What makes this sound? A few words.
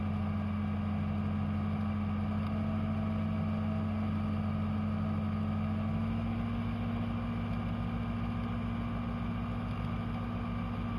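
aircraft engine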